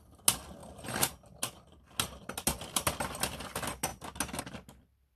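Two Beyblade Burst spinning tops clacking against each other and rattling on a plastic stadium floor. Scattered sharp clacks build into a fast, dense clatter that stops suddenly about four and a half seconds in as the tops lose spin and come to rest.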